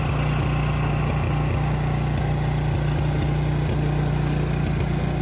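Powerland PD4400E portable generator's engine running steadily at a constant speed, an even low hum.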